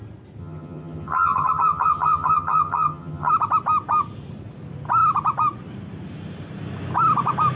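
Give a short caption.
Zebra dove (perkutut) cooing.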